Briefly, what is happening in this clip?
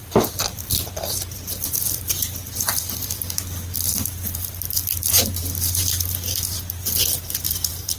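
Close-up handling of a strip of Velcro hook-and-loop tape while trying to cut it: scattered faint crackles, rasps and clicks, fairly quiet throughout.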